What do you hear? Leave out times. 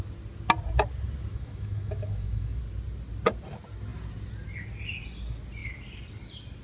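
Sharp plastic clicks and taps from handling a Bruder toy tractor.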